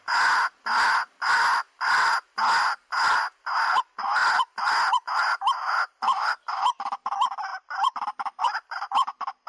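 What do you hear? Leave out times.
White-breasted waterhen calling.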